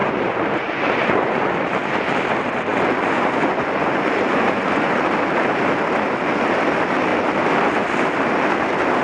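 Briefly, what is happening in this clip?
Steady rushing wind noise on the microphone of a mountain bike being ridden along a trail.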